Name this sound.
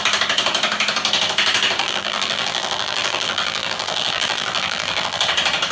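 machine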